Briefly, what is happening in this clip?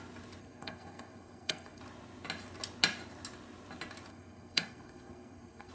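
Hand screwdriver turning a small self-tapping screw through an antenna's VHF dipole element into its bracket: irregular light metallic clicks and scrapes.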